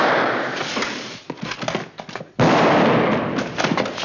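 Film soundtrack of a brawl: a loud gunshot-like bang with a long decaying crash at the start, a second one about two seconds in, and scattered sharp knocks and clatter between and after them.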